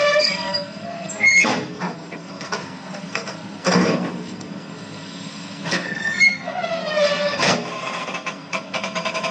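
Tracked excavator's toothed steel bucket grinding and scraping into broken concrete and brick, giving high metallic squeals that slide down in pitch and sharp knocks about every two seconds, over the steady running of the machine's engine.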